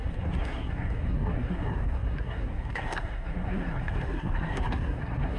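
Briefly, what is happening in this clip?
Wind rushing over a helmet-mounted action camera's microphone and the tyres of a Sunn Charger S1 mountain bike rumbling on a dirt trail during a fast downhill run, with scattered sharp knocks and rattles from the bike over bumps.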